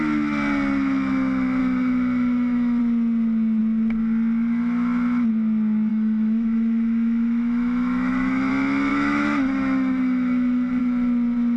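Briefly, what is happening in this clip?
Sport motorcycle engine heard from a camera on the bike itself, its pitch climbing and falling through the bends and jumping abruptly at several gear changes.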